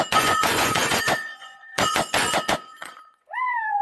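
Rapid pistol fire on hanging AR500 steel plates, each hit ringing: one fast string of shots, then a shorter string about two seconds in. Near the end comes a single whoop that jumps up in pitch and slowly falls.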